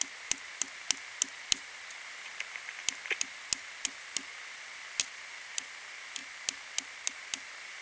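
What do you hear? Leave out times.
A hand-held rock hammering a lithium battery to break its casing open.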